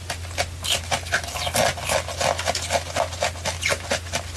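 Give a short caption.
Ice being bitten and crunched between the teeth close to the microphone: a run of sharp, irregular cracks and chewing crunches.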